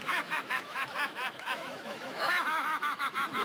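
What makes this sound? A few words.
laughter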